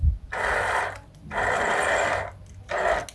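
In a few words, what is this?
toy car motor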